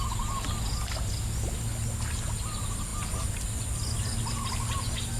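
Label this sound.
bird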